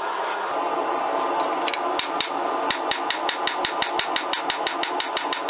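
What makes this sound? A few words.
hammer on anvil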